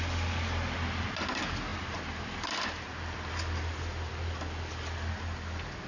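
A metal skimmer clinks against a metal bowl: a few light taps about a second in, then one loud knock, as fried cashews and raisins are tipped off it. Under this, hot oil in a pot hisses steadily as it fries.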